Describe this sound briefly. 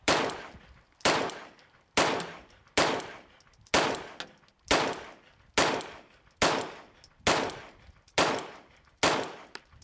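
Brugger & Thomet TP-9 9mm semi-automatic pistol firing single shots in slow, controlled succession.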